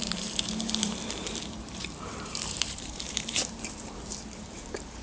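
Close-miked eating sounds: teeth biting and tearing grilled shashlik meat off a rib bone, with small wet clicks and crackles of chewing.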